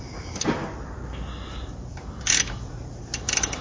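Ratchet with a 14 mm hex bit clicking as it turns the drain plug back into the front differential: a few single clicks, then a quick run of clicks near the end.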